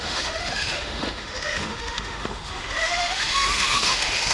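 A Traxxas TRX-4 Sport High Trail 1/10-scale electric crawler's motor and drivetrain whining as it climbs over rock, the pitch swelling up and falling back in short surges with the throttle.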